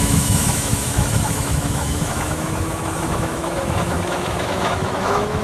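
Engine of a large RC model Cessna 182 running as the plane taxis, its pitch rising slowly and steadily, with wind rumble on the microphone.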